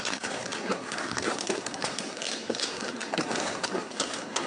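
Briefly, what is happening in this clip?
Plastic wrapping on a block of cheese crinkling as it is cut open and handled.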